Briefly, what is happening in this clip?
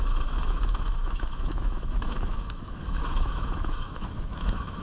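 Riding noise of a Canyon Strive enduro mountain bike on a downhill trail: wind buffeting the chest-mounted camera's microphone and tyres rolling over dirt, with scattered clicks and knocks as the bike goes over bumps.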